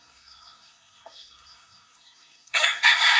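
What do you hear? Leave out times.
Rooster crowing.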